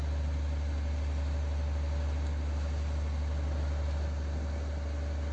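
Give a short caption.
Fishing boat's engine running steadily: a loud, unchanging low drone with a steady hum above it.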